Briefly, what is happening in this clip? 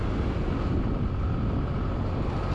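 Vehicle on the move: steady engine and road noise, with wind on the microphone.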